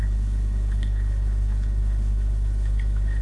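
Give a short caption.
Steady low electrical hum in the recording, with a few faint clicks of a computer mouse scattered through it.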